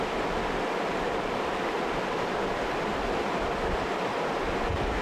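Running water of a river, a steady even rush with no change in level.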